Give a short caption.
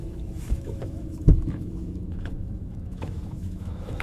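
Low rumble of wind and water around a bass boat sitting on the lake.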